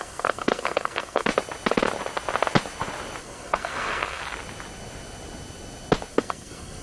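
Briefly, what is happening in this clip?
Aerial firework shells bursting.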